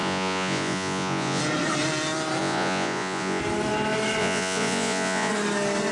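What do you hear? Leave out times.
Several racing go-kart engines running on the circuit, their overlapping tones rising and falling in pitch as the karts speed up and slow through the corners.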